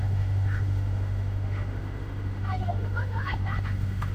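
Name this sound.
engine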